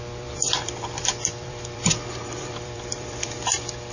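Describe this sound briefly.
Small metal linkage parts clicking and rattling against a Carter AFB carburetor body as it is handled and the linkage fitted.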